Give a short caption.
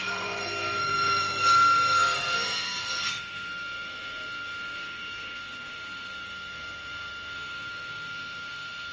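Table saw running with a steady high whine.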